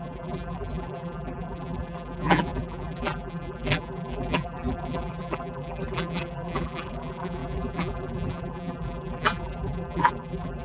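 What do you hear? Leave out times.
Irregular metal clinks and taps as steel G-clamps are set and screwed tight by their sliding T-bar handles, over a steady low hum.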